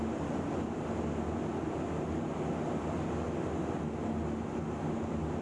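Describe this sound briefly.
Steady rushing hum of a powder-coating spray booth's air extraction, with an electrostatic powder gun spraying powder onto an alloy wheel.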